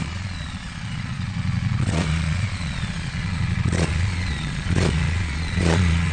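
2021 Triumph Street Scrambler's 900 cc parallel-twin engine idling through its stock Euro 5 high-level twin exhaust, with about five quick throttle blips that rise and fall back to idle. The sound is characterful even under Euro 5 rules.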